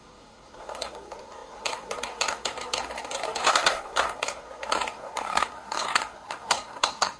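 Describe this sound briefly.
Large wooden rolling ball clock, its balls clattering and rolling down the wooden tracks as the tilting trays tip and empty. There are two long runs of rapid clicking and rattling.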